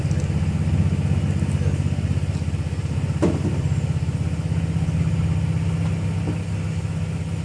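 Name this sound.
engine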